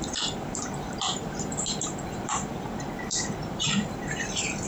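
A silicone spatula stirring thick custard with fruit pieces in a nonstick pan: about seven faint, wet clicks at uneven intervals.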